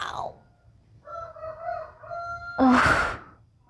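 A woman's breathy vocal sounds: a short falling sigh at the start, a held moaning tone in the middle, then a loud breathy sigh about three seconds in.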